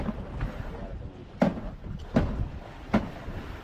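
Fishing boat at sea: a steady low rumble with wind noise on the microphone, and a sharp knock repeating about every three-quarters of a second.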